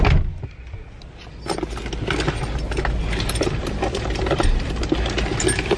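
A car door shuts with a thump, and the background noise drops after it. Then keys jangle, with scattered clicks and small rattles.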